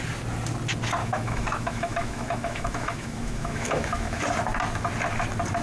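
Scattered faint clicks and taps of a plastic VR headset and its straps being handled and pulled on over the head, with a steady low hum underneath.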